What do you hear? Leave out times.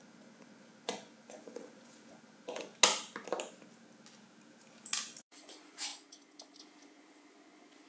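Irregular small clicks and taps of a metal pick, tweezers and a small flat blade against the plastic gearbox housing and tiny gear parts of a cordless screwdriver being taken apart, with a few sharper clicks among them.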